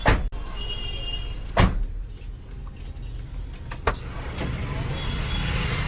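Inside a parked car: three sharp knocks over a low street rumble, with the car door opened about two-thirds of the way through and louder street noise coming in.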